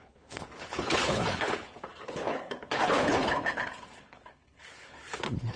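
Clattering and scraping as a push lawnmower and the stored things beneath it are shifted by hand, in two bouts about a second in and about three seconds in.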